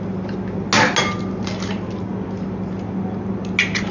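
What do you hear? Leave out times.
Three eggs cracked on the rim of a ceramic mixing bowl: a scattered series of sharp taps and cracks.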